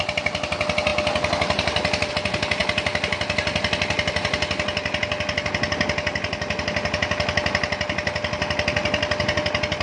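Old Petter-type single-cylinder diesel engine running steadily at a fast, even exhaust beat, driving a tubewell pump. A steady whine rides over the beat, with water gushing from the pump's outlet pipe.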